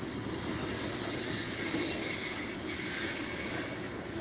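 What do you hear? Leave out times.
Loaded coal train's cars rolling past on the rails: a steady rumble of wheels on track with some clickety-clack.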